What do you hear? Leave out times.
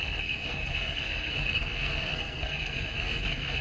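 A vehicle engine running steadily under wind and road noise.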